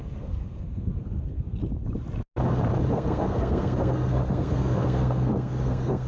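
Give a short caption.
Wind buffeting the microphone over open sea.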